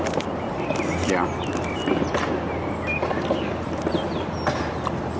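Birds chirping in the background: short, scattered whistled chirps over a steady outdoor hum, with a few faint clicks from eating.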